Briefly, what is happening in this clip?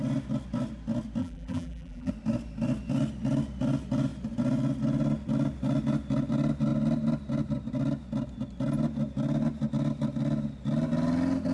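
Isuzu D-MAX 1.9 turbodiesel pickup engine running loud and revving, its note pulsing in quick uneven beats.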